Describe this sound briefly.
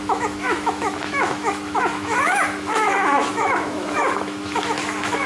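Three-day-old Rhodesian Ridgeback puppies squeaking and whimpering as they nurse.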